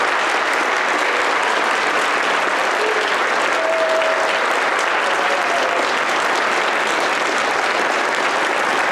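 Audience applauding steadily, cut off abruptly about a second before the end, leaving only faint room noise.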